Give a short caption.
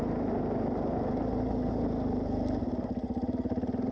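Suzuki DR-Z400S single-cylinder four-stroke engine running while riding, its speed holding fairly steady with small rises and dips.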